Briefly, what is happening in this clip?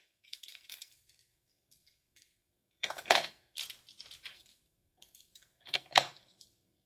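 Small plastic Thomas Minis toy trains clattering as they are handled and dropped into the hard plastic compartments of a Thomas Minis Collector's Play Wheel storage case, in a few irregular bursts of clicks.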